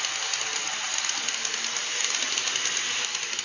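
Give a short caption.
Seibu 30000 and 9000 series model electric trains running on the layout track.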